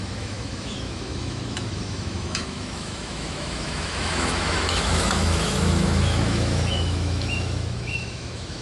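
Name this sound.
spoon and traffic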